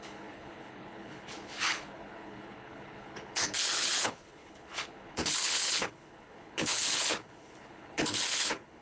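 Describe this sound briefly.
MIG welder tack-welding steel plates together.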